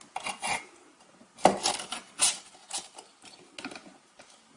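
Light handling noise: a few scattered clicks and rustles as hands fit a plastic sign pen onto a spring on a foam-board seismometer model, loudest about one and a half seconds in.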